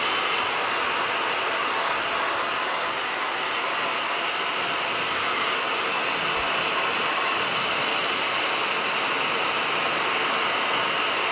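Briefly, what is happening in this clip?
Hand-held hair dryer running steadily with an even rushing whoosh.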